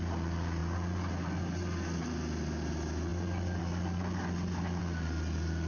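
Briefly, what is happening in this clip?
Komatsu PC210-10 excavator's diesel engine running steadily under working load.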